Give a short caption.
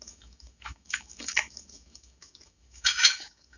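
Close-miked chewing and mouth sounds of someone eating small chicken meatballs in chili broth, with a metal spoon clinking and scraping on the plate. The sounds come as sharp, irregular clicks and snaps.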